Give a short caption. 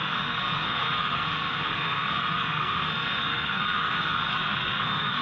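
HO-scale model freight train running on the layout: a steady hiss of wheels on rail and motor noise, with a faint even whine.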